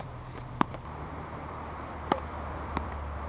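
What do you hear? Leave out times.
Tennis rally on a hard court: about a dozen sharp knocks of the ball coming off the rackets and bouncing on the court, at uneven intervals, over a low steady rumble.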